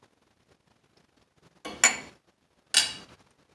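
A metal spoon clinking against a small glass sauce bowl, two short sharp clinks with a brief ring about two and three seconds in.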